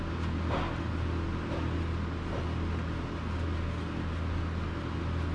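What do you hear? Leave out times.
A steady low mechanical hum runs throughout. Over it come a few scattered light metallic clinks as a brake caliper and hand tools are worked off the rear brake bracket.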